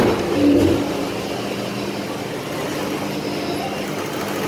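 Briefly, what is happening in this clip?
Steady hum of electric sewing machine motors running in a workroom.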